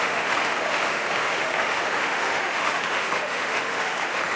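Hall audience applauding steadily, a dense patter of many hands clapping.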